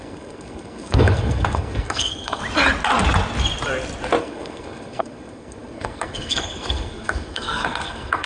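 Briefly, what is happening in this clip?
A celluloid-style table tennis ball struck by rubber-faced paddles and bouncing on the table through fast rallies, making a string of sharp clicks and pings with a few louder hits.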